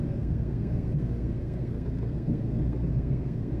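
Low, steady rumble of a passenger train rolling slowly over the rails, heard from inside the carriage, with a few faint knocks from the wheels.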